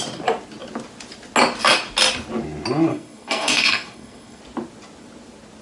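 Glassware clinking and knocking on a countertop as drinks are poured into small stemmed glasses. A few sharp separate clinks come in the first two seconds or so, then a short clattering stretch around three to four seconds in.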